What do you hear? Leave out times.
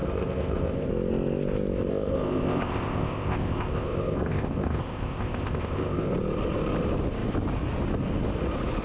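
Yamaha WR250F four-stroke single-cylinder dirt bike engine running while under way, its note changing with the throttle.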